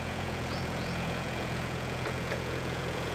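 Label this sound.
diesel locomotive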